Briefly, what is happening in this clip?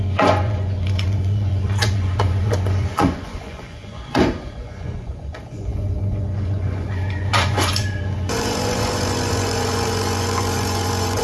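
Capsule coffee machine being loaded and run. There are two sharp clicks as the capsule is put in and the lid is shut, and a low hum.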